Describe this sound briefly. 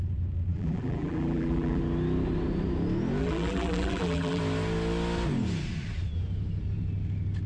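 Street-race truck's engine with a full exhaust idling.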